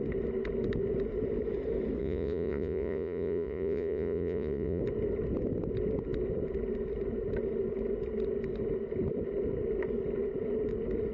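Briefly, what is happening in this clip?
Wind rumbling over a Garmin VIRB action camera's microphone as it rides on a road bicycle. The rumble is steady and loud.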